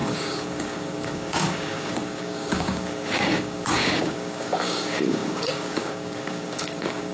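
Irregular taps and clicks on a laptop keyboard, some scattered light strokes and a few sharper ones about one and a half, three and three and a half seconds in.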